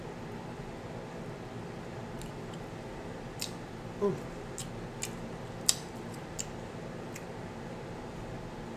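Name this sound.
crab shell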